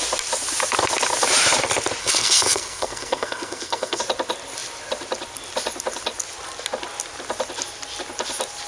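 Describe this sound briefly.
Two standard poodle puppies suckling at their mother's teats.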